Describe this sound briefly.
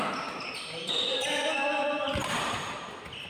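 Badminton rally in a reverberant indoor hall: sharp racket strikes on the shuttlecock at irregular intervals, with voices in the background.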